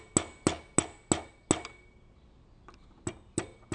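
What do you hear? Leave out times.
A screwdriver tapping the float hinge pin into a Subaru/Robin small-engine carburetor.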